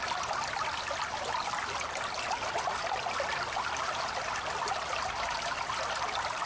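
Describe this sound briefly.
A small stream trickling and splashing steadily.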